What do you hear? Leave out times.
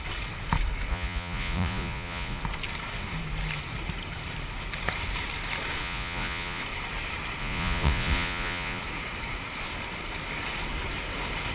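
Whitewater rapids rushing loudly around a kayak, picked up by a helmet-mounted GoPro, with knocks and splashes from the paddle and hull.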